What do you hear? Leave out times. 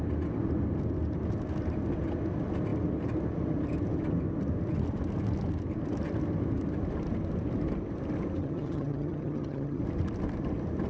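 Car driving at steady speed, its engine and tyre-on-road noise heard from inside the cabin.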